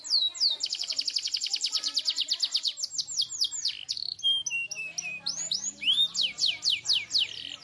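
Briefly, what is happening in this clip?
Domestic canary singing: long phrases of rapid, high trills made of fast repeated down-slurred notes, each phrase changing speed and pitch, broken by short pauses.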